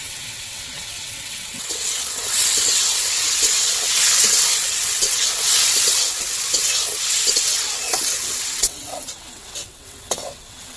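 Sliced tomatoes and peppers sizzling loudly in a hot metal wok while a metal spatula stirs them, clicking and scraping against the pan. The sizzle starts about one and a half seconds in and stops suddenly near the three-quarter mark, leaving a few faint taps.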